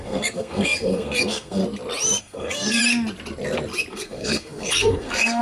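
Two-week-old piglets squealing and grunting in a rapid string of short calls, the excited noise of hungry piglets jostling to be fed. The shrillest squeals come near the end.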